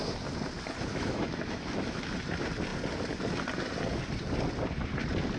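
Wind rumbling on the microphone of a dirt-bike rider's GoPro, a rough steady buffeting with a few faint knocks.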